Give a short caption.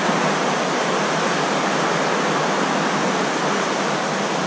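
Heavy typhoon rain falling steadily: an even, unbroken rushing hiss.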